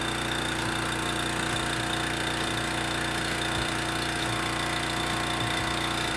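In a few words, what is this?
pressure washer engine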